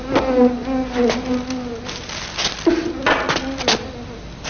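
A steady insect-like buzzing drone, heard in two spells: one lasting about two seconds, then a shorter one after a brief break. Several sharp clicks fall across it.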